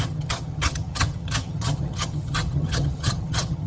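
A hand-twisted pepper grinder grinding black peppercorns, giving an even run of sharp ratcheting clicks, about three a second, that stops shortly before the end.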